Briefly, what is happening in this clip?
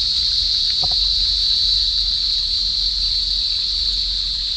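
A steady, high-pitched chorus of insects trilling, with scattered faint clicks.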